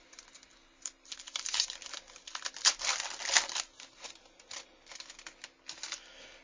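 Foil trading-card pack wrapper crinkling as it is handled and torn open: a dense, irregular crackling, loudest from about a second and a half to three and a half seconds in.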